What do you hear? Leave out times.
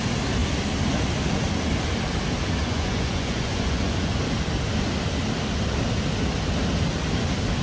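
Ouzoud waterfall close by: falling water making a steady, even rushing noise that does not let up.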